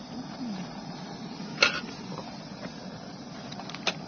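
A small aluminium camping frying pan set down on a portable gas stove's metal pot supports: one sharp metal clank about two seconds in and a lighter clink near the end, over a steady low rushing noise.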